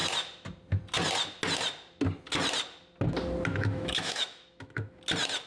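Cordless nail gun firing nails into a wooden board, a run of sharp cracks, some a fraction of a second apart.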